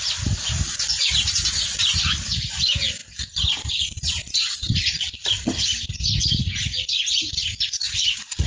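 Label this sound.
chicken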